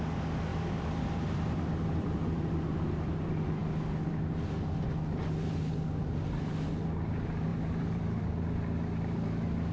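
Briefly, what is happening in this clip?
Motorboat engine running steadily at trolling speed, with an even rush of wind and water over it.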